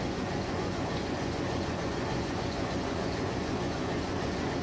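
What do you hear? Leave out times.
WDM-3A diesel-electric locomotive's ALCO engine idling steadily close by, a constant low hum with a steady tone over engine noise.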